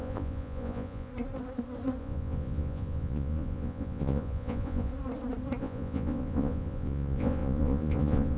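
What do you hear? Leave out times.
A mass of honeybees, stirred up by the opened hives and shaken combs, buzzing in a steady hum. Scattered knocks and clicks sound over the hum.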